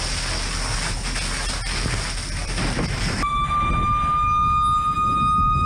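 Fire hose nozzle spraying water with a loud, even hiss that cuts off abruptly about three and a half seconds in. A steady high whistle takes over, slowly rising in pitch.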